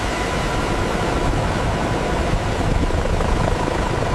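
Heavy-lift helicopter's turbine engines and rotors running, a steady loud rushing noise with a faint steady whine through it.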